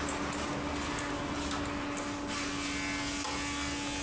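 Light metallic clicks and ticks of a wrench working a car battery's terminal clamp loose, with one sharp metal clink about three and a half seconds in, over a steady background hum.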